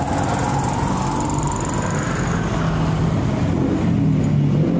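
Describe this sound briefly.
Street traffic with motorcycles going by, a continuous engine sound.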